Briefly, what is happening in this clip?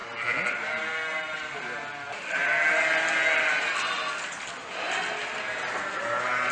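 A flock of housed sheep bleating, many long wavering calls overlapping one after another.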